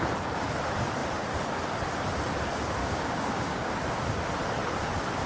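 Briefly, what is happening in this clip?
Shallow, clear mountain stream babbling over rocks and pebbles: a steady, even rush of running water.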